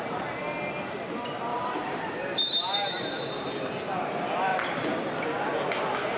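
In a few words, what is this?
whistle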